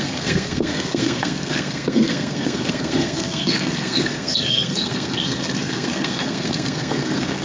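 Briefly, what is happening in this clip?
Shrimp frying in spiced oil in an aluminium pot, sizzling steadily.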